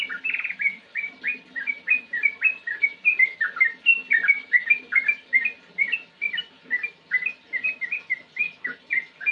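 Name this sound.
bulbul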